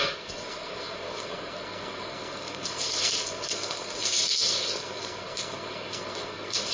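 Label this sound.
onion peeling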